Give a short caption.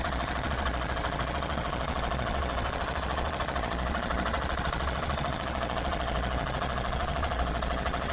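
Small rabetão long-tail motor running steadily as the boat goes under way, with a rush of wind and water.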